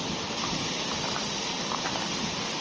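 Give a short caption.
Steady rush of a mountain burn spilling over small rock waterfalls into a pool, with a few light ticks over it.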